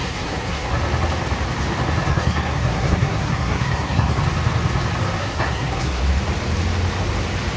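Steady rain falling, with a low rumble underneath that swells about a second in and eases off a little before six seconds.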